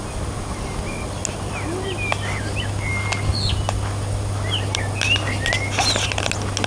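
Small birds chirping, with many short rising and falling calls, and sharp clicks that come more often in the second half.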